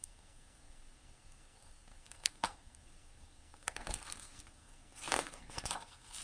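Paper pages of a large picture book being turned and handled: faint rustles and a few sharp flicks of the pages, most of them in the second half.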